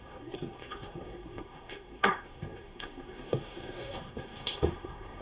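Mukbang eating sounds: chewing and fingers squishing and mixing rice and curry on a ceramic plate, with soft scattered clicks and one sharp clink against the plate about two seconds in.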